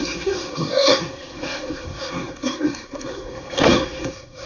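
A single loud, sharp bang about four seconds in, after soft rustling and breathing sounds.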